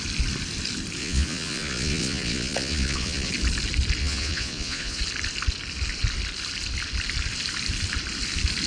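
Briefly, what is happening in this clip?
Beer-battered basa fillets deep-frying in hot oil in a cast-iron skillet over a campfire: a steady sizzle with small pops and crackles, over a low rumble.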